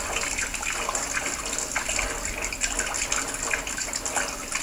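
Rainwater running off a roof and splashing into a plastic bucket: a steady, busy run of small splashes and trickling.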